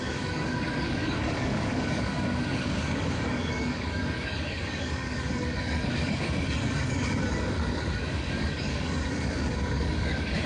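CSX freight train Q372 rolling past, its steel wheels rumbling steadily on the rails with thin squealing tones and a few clicks from the wheels.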